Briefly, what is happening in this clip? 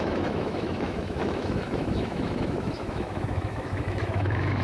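A vehicle's engine running with wind and road noise, heard from on board while driving along a road.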